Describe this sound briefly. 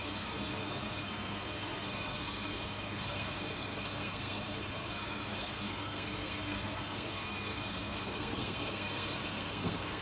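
Podiatry nail drill with a rotary burr grinding down a thickened ram's-horn toenail, a steady high whine over hiss.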